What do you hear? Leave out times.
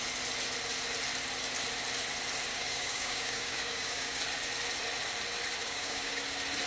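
A steady machine hum, like a motor or engine running, holds throughout, with slow faint pitch drifts and a few faint clicks.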